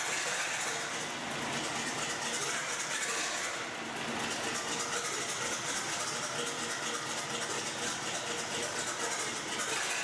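Gardner 6L3 six-cylinder diesel engine running steadily on a test stand.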